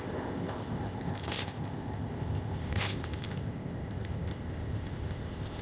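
Elevator car running, a steady low rumble, with a faint steady tone for about three seconds. Two sharp clicks come about one and a half seconds in and again about a second and a half later.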